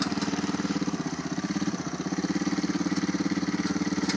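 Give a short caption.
Small engine of a custom off-road mud mower, a lawn tractor on big knobby tyres, running under load as it is driven over rough, grassy ground.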